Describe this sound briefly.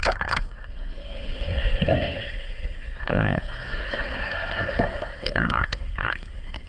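Sea water sloshing and gurgling around a waterproof camera housing at the surface, half in and half out of the water.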